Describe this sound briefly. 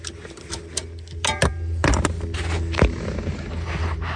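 Scattered sharp clicks and knocks of hand tools and plastic parts on a car's steering column while the clock spring's retaining clip is pried loose.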